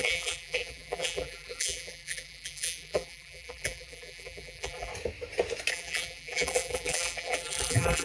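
Scattered light clicks and taps of hands handling a Philips Senseo coffee machine's control circuit board, its wires and the plastic housing during reassembly, with one sharper click near the end.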